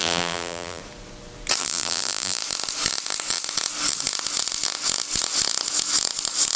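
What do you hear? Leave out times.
MIG welding arc laying a short bead on steel square tubing, with a dense, irregular crackle.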